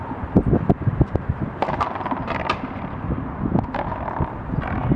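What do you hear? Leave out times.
A rally of frontón racket ball.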